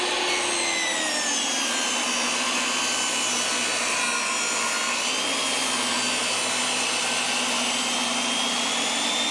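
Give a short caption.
DeWalt compact table saw running with a steady motor whine.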